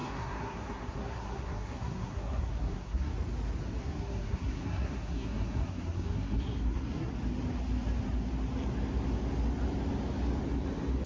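Road traffic on a busy multi-lane city road: a steady rumble of car and bus engines and tyres, with a low engine drone slowly rising in pitch in the second half.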